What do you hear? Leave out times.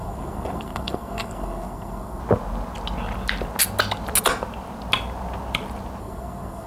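Close-miked mouth sounds of someone eating pounded yam and egusi soup by hand: chewing with wet lip smacks and clicks.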